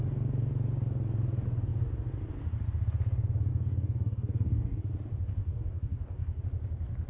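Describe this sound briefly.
Motorcycle engine running steadily while riding along a road.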